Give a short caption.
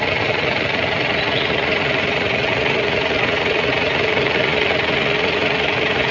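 Kubota M9540 tractor's diesel engine running steadily at idle.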